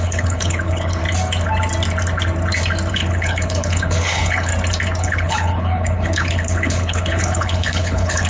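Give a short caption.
Brewed green tea dripping from a paper-filtered cone tea dripper into a glass server: a faint, steady run of small drips and clicks over a low hum.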